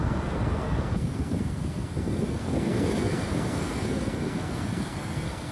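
Wind buffeting the phone's microphone over waves breaking and washing up on a sandy beach.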